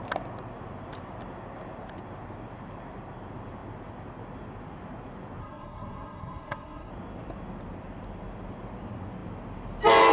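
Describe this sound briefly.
MARC push-pull commuter train approaching, cab car leading.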